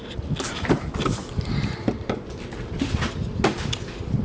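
Plastic cleaning-product bottles being handled and set down on a wooden tabletop: a string of irregular knocks and clatters with low handling rumble.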